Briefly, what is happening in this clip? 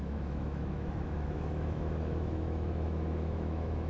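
A road vehicle driving, heard as a steady low engine drone and road rumble.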